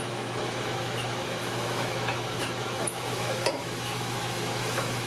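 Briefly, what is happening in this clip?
A 1.5 hp Dayton electric motor runs steadily, driving a drop hammer's overhead belt drum, with a few light clicks along the way.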